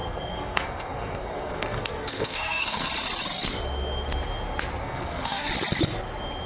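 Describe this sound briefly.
High-voltage arc from a flyback transformer driven by a ZVS driver, sizzling loudly in bursts.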